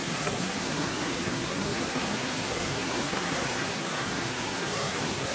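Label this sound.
stream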